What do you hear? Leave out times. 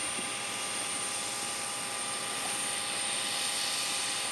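Parked Boeing 737-800's auxiliary power unit running: a constant turbine whine over a steady hiss.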